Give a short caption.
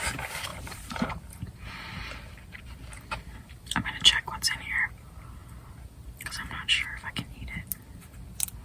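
Close-miked ASMR eating sounds: chewing and biting food, with many small clicks and wet mouth sounds.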